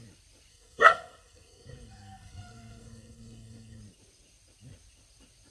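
A dog barks once, loud and sharp, about a second in. A faint low steady drone follows for about two seconds.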